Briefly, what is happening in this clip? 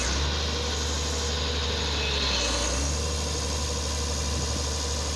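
Diesel engine of a Hitachi EX110 tracked excavator running steadily, a continuous low drone.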